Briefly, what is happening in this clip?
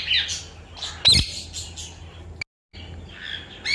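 Alexandrine parakeet calling.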